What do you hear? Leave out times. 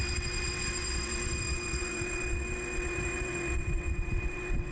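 Battery-powered electric air pump inflating an inflatable boat through its hose, running with a steady whine.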